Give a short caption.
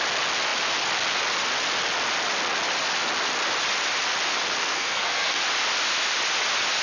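Loud, steady rush of wind and engine noise in the open cockpit of a 1942 Boeing Stearman biplane in flight, the airflow over the microphone drowning out any distinct engine note.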